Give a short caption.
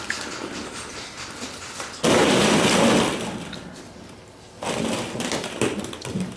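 Plastic ball-pit balls clattering and rustling against each other in repeated bursts, stirred up as a capuchin monkey is swung and lands among a room full of them.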